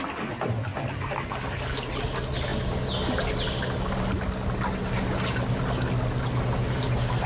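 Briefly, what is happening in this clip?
Lagoon water lapping and trickling.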